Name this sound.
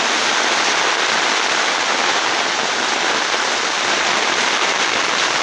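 rain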